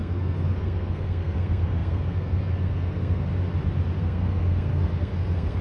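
Steady low rumble and hum of street noise with no change in level; no bird calls stand out.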